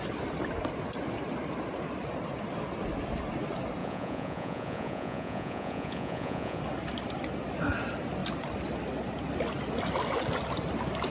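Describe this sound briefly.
Shallow river running steadily, an even rush of water.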